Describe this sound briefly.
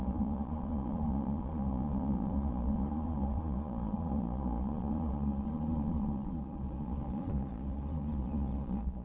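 Steady rumble of wind and tyre-on-asphalt noise picked up by a bicycle-mounted camera's microphone while riding.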